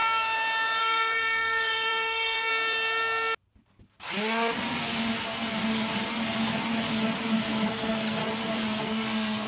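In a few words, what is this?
router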